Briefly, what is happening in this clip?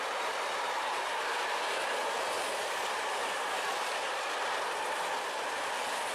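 Electric freight train hauled by SNCF BB 7200-class locomotive BB 7350 approaching and running past at speed.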